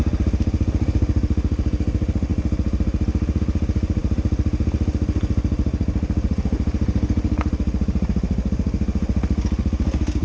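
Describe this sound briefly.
Dirt bike engine running steadily at fairly low revs as the bike rides down a rocky trail, with a few sharp clicks and knocks from the bike over stones.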